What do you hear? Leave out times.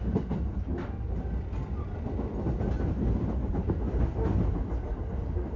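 JR 209 series 500-番台 electric train accelerating from a stop, heard from inside the passenger car.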